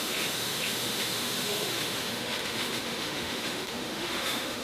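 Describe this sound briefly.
Ground meat sizzling in a stainless steel skillet while a metal spatula stirs it, clicking against the pan.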